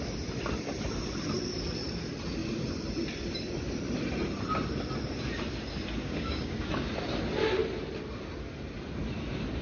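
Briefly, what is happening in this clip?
Railway oil tank wagons rolling slowly past, with a steady rumble of steel wheels on the rails and clicking as the wheels cross rail joints.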